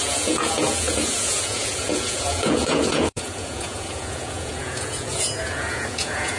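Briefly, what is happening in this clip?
Chopped onions, green chillies and curry leaves sizzling in hot oil in an earthenware clay pot, stirred with a spatula that scrapes and clicks against the pot.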